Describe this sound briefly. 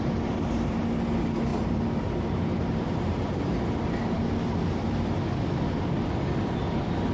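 Long Island Rail Road electric multiple-unit train moving slowly through an underground station: a steady rumble of the cars with a low motor hum, and a high wheel squeal that comes and goes a few times. Occasional sharp clicks sound over it.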